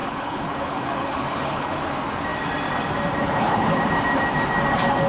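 Tram running from inside the car, a steady rolling rumble that grows louder in the second half. About halfway in, a thin, steady high-pitched wheel squeal sets in and holds. There is one sharp click near the end.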